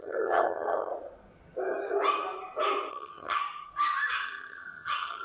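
Rottweilers in kennel runs barking, a series of separate barks every half second to a second, with a longer, higher whining call from about three and a half seconds in.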